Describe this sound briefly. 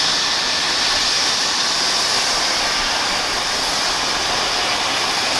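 Eurocopter EC135 P2+ police helicopter running on the ground, its twin Pratt & Whitney PW206B turboshaft engines and rotor giving a loud, steady noise with a thin high turbine whine.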